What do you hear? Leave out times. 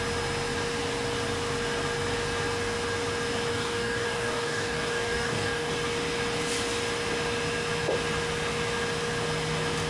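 Steady high-pitched whine from the energised servo drives of a direct-drive telescope mount.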